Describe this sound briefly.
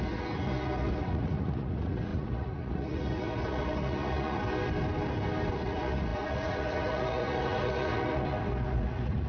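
A freight train's empty intermodal well cars rumble and clatter past.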